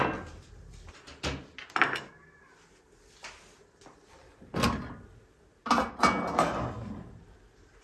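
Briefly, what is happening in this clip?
A metal ladle knocking and scraping against a metal cooking pot as thick stew is ladled onto a plate, a run of sharp clinks and thunks.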